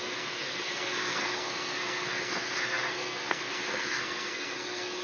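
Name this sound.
vacuum cleaner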